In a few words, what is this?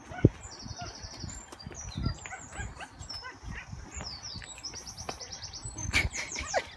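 dog whine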